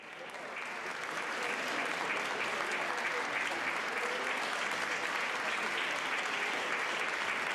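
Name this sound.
applause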